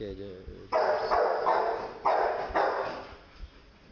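A dog barking: about five loud barks in quick succession, starting about a second in and ending near the three-second mark.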